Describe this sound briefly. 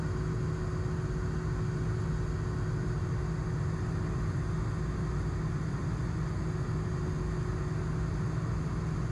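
Steady in-flight cabin noise of an Airbus A220: the Pratt & Whitney geared turbofan engines and rushing air heard from a window seat over the wing.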